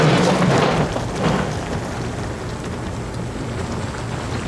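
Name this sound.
whoosh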